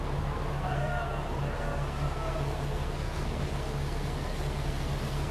Abandoned military base, Forest and Wind, next to the parking, Chicken sounds
Zoom H2n MS+XY
3 November 2014, 13:05